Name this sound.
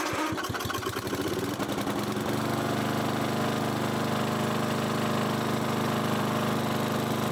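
lawn tractor engine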